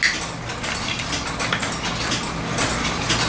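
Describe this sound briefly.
Small brass clock gears and steel arbors clicking and clinking against one another and the wooden plates as a wood-plated clock movement is fitted together by hand.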